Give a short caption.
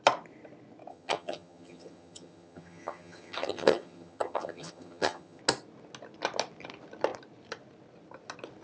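Irregular clicks, taps and knocks as hands grip and pry at the round side cover of a vintage 1970s Kenmore sewing machine, trying to pop it off.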